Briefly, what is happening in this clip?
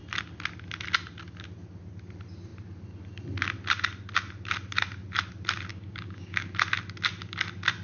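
A 2x2 Rubik's cube being turned quickly by hand.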